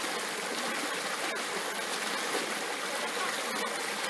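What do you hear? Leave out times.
Shallow rocky stream rushing and splashing over boulders: a steady, even rush of water.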